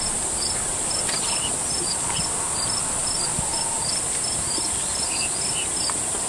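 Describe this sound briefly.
Steady high-pitched drone of insects, with a quick, regular train of short chirps from another insect.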